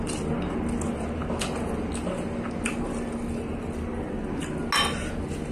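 Small stainless steel bowl set down on the table with one sharp, loud metal clank about four and a half seconds in, among a few light clinks of fingers and food against a steel plate.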